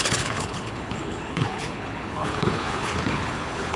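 A basketball hits the hoop with a brief rattle. It then bounces on the hard outdoor court, with two sharp smacks about one and a half seconds in and near three seconds.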